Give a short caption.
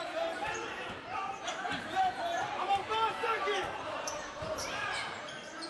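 Basketball dribbled on a hardwood gym floor, its bounces echoing in a large hall over a constant mix of crowd and player voices.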